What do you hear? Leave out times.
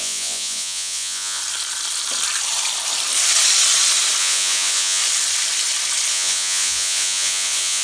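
Pangas fish steaks shallow-frying in hot oil in a pan.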